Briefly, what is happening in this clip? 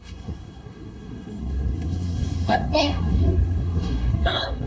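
Old water truck's engine running steadily while its fire hose sprays water.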